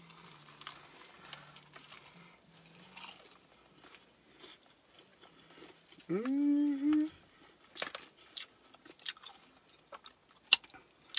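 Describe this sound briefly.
Close-up crunching and chewing of crusty fried chicken wings.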